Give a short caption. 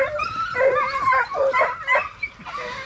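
A pack of hunting hounds yelping and baying, many short, wavering cries overlapping one another without a break.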